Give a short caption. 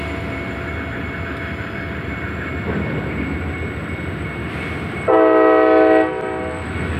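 Steady rumble of a slow freight train led by a GP30 body slug.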